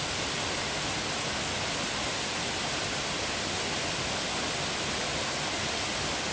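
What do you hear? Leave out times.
Steady rush of water from a waterfall and a rocky stream's rapids, an even hiss without breaks.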